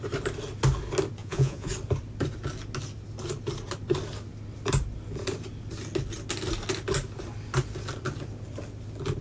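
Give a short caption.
Textured 3D jigsaw puzzle pieces being picked up, sorted and set down on a tabletop: irregular light clicks and taps, with a few louder knocks, over a steady low hum.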